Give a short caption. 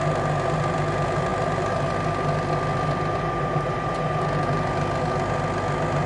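Vintage General Electric HD-21 bonnet hair dryer running, its fan motor blowing air into the inflated plastic bonnet with a steady hum and a high whine.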